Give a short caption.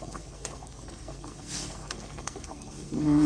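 Instant noodles simmering in water in a steel wok, bubbling, with faint taps of plastic chopsticks stirring.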